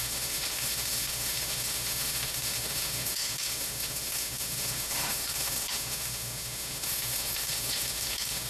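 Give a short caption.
Vegetable pancake frying in oil in a pan, a steady sizzle with a few sharp clicks scattered through it.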